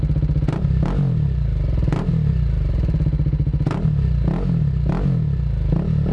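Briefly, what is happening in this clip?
BMW G310R's single-cylinder engine idling through an Akrapovic Racing Line carbon slip-on exhaust, with a run of short throttle blips that rise and drop back to idle.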